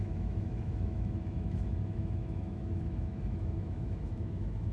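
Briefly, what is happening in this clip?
Airliner engines at high power and the rumble of the wheels on the runway, heard from inside the cabin during the takeoff roll.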